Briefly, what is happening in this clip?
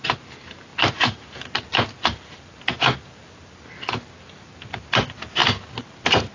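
Irregular sharp clicks and taps of a nut driver working the nuts and hardware of a Caliburn foam blaster as it is taken apart, coming in uneven little clusters.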